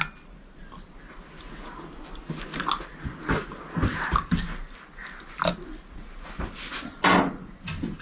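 Tea poured from a glass teapot into porcelain cups in short pours, with several sharp clicks and knocks among them, the loudest about seven seconds in.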